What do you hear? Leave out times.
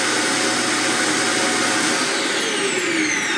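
Self-emptying base of an iRobot Roomba j7+ sucking the dirt out of the docked robot's bin into a bag, loud. Its motor starts abruptly and spins up with a rising whine, runs steady.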